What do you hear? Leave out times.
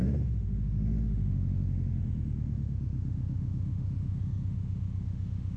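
Turbocharged Subaru Impreza flat-four idling steadily.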